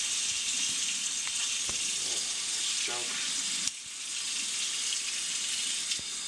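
Kitchen faucet running steadily into a sink while a crab is rinsed under the stream, water splashing off the shell and hands. The hiss drops suddenly for a moment about halfway through, then comes back.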